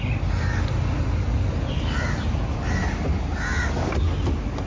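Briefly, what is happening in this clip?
Crows cawing again and again over a steady background din.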